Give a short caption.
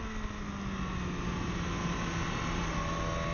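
BMW S1000RR inline-four engine running at steady revs under way, with heavy wind rush on the bike-mounted microphone.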